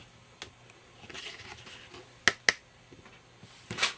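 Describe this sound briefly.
Light handling noises: scattered soft taps, clicks and rustles.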